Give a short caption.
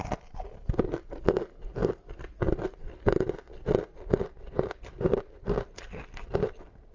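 Green-coloured frozen sweet ice being bitten and chewed close to a microphone.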